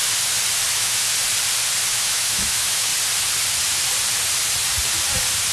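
Steady hiss of the recording's background noise, with a few faint low thuds about a third of the way in and near the end.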